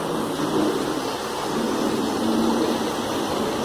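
Model diesel locomotive and coach running along the track: a steady whirring rumble of the motor and wheels on the rails.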